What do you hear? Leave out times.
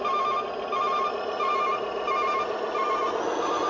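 RC model truck's sound unit playing a simulated diesel engine.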